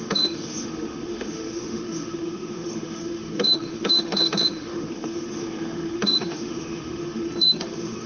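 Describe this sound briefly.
Tiger rice cooker's keypad beeping, one short high beep per button press while its preset cook timer is being set. About sixteen beeps come singly and in quick runs of two or three, over a low steady hum.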